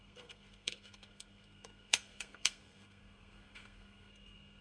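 Sharp plastic clicks from the casing of a Samsung C3510 Genova mobile phone being handled and pressed with the fingers. There are a few scattered clicks, with the two loudest close together a little before the middle.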